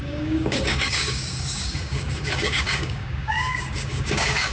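A cleaver slicing through raw beef on a wooden cutting board, the blade rasping and scraping against the board in irregular strokes.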